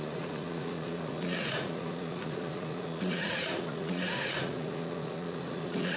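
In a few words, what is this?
sewing machine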